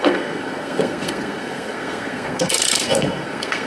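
Ratcheting torque wrench with a socket turning a bicycle rear-suspension pivot bolt. There are a few single clicks, then a quick run of ratchet clicks a little before three seconds in.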